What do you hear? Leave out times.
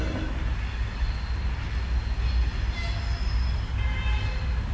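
Twin-section 2M62 diesel locomotive running past at close range with a steady low engine note.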